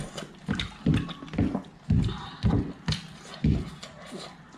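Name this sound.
chicken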